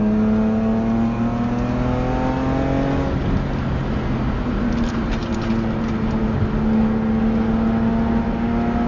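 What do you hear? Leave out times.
BMW M3 E46's 3.2-litre straight-six with a Supersprint exhaust, heard from inside the cabin while it is driven hard on track.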